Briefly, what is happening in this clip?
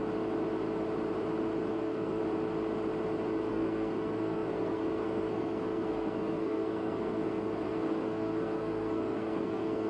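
Steady hum and drone of a 2017 Jeep Renegade Trailhawk's 2.4-litre four-cylinder engine idling, holding two steady tones.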